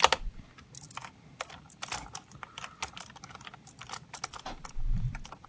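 Small screwdriver clicking and scraping against the screws and plastic bottom case of an HP EliteBook 8470p laptop as the keyboard screws are loosened: scattered light clicks, with a duller knock a little before the end.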